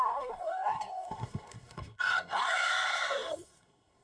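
Girls' voices whooping with gliding pitch, a few low thuds in the middle, then one loud, high shriek lasting about a second and a half that drops in pitch at its end and cuts off sharply.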